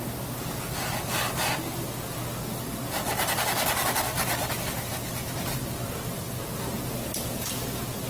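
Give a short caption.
Oil-paint brush strokes on canvas: soft scratchy rubbing.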